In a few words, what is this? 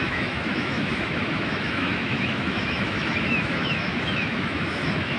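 bird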